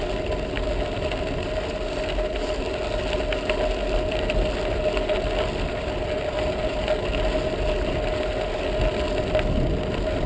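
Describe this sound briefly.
Bicycle rolling along a gravel path, heard through a bike-mounted action camera: a steady hum with tyre noise and low wind rumble.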